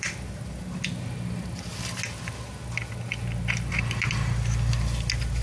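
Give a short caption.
Irregular small clicks and taps of a screwdriver and metal parts against the plastic-and-metal body of an Olympic Penguin 204 spinning reel while a screw is worked out during disassembly.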